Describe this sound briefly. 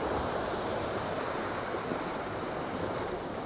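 Sea waves breaking and washing against jetty rocks, a steady rushing that eases slightly, with wind on the microphone.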